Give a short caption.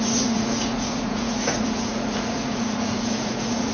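A cloth rubbing over a bowling ball's surface in uneven strokes, wiping the freshly sanded ball down.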